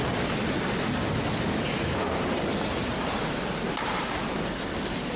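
Large auditorium audience settling: a steady rustling hubbub of shifting people, with one sharp knock a little over three and a half seconds in.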